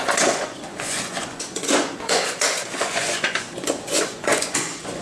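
Utility knife slitting the plastic shrink-wrap on cardboard boxes: irregular sharp clicks and short scraping crackles as the blade cuts and the film tears.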